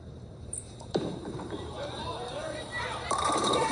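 Tenpin bowling ball crashing into the pins for a strike: a sharp crash about a second in. Near the end a crowd cheers and the bowler yells, all heard through a television's speaker.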